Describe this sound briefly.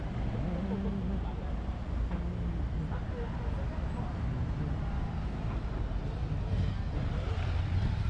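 City street ambience: steady road-traffic noise with passers-by talking.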